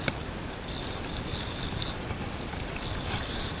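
Spinning fishing reel being wound in on six-pound line with a bream hooked, a steady hiss-like whirr with one sharp click about a third of a second in.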